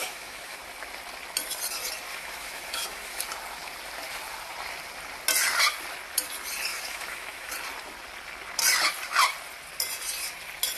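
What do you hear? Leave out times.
Pork and vegetable pieces sizzling as they fry in a metal wok.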